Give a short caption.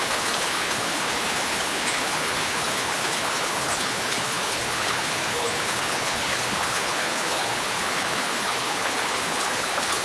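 Heavy rain falling steadily: an even hiss with scattered small drop ticks.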